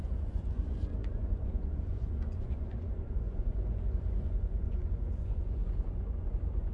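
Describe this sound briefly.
Steady deep rumble of wind buffeting the microphone on the deck of a moving cruise ship, with the low hum of the ship's engine under it.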